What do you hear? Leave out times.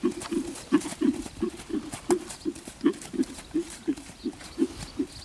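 A horse trotting on a sand arena.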